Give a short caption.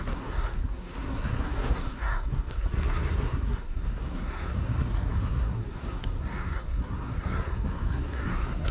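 Mountain bike riding fast down an enduro stage in a bike park: a steady loud rumble of wind and rolling tyres, broken by frequent knocks and rattles as the bike runs over roots and rocks.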